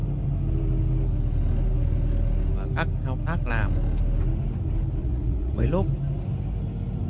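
Diesel engine of a crawler excavator running steadily with a low, even drone.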